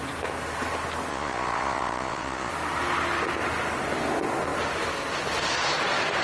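Waste truck's engine running with a steady low hum, a few sharp knocks, and passing traffic growing louder near the end.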